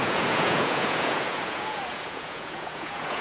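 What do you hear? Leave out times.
Sea waves washing onto a sandy beach: a steady rush of surf that swells and falls away a few times.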